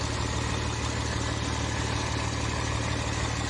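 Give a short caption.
Volvo 290 excavator's diesel engine idling steadily.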